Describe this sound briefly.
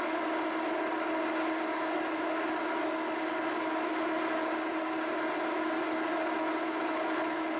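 A ferry's engines and machinery running with a steady, loud drone: one strong low hum with several higher tones stacked above it, unchanging in pitch.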